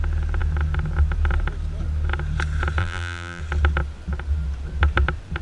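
Steady low rumble with many irregular clicks and knocks, the sound of jacket fabric and gear rubbing against a body-worn camera.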